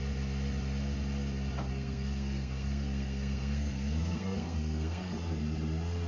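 Hyundai i20 N Rally1's 1.6-litre turbocharged four-cylinder engine idling steadily. From about halfway the revs rise and fall in a few short blips.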